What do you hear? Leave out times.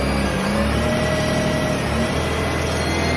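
Akebono Minc-26 CNC gang-tool lathe running, its spindle turning the workpiece with a steady mechanical hum and whine.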